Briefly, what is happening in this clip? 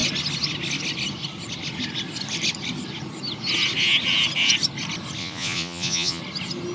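Small birds chirping and twittering throughout.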